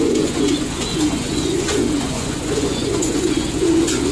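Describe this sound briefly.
A loft full of caged domestic pigeons cooing continuously, many low calls overlapping into a steady murmur, with scattered faint clicks.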